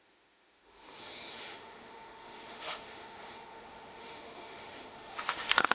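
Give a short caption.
Handling of a caught largemouth bass in a kayak.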